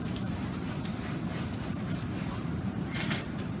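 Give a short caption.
Paintbrush stroking acrylic paint across a stretched canvas: a series of soft, scratchy swishes.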